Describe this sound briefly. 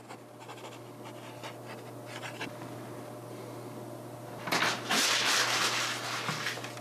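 Pen scratching across paper in a quick run of short strokes, fainter strokes following.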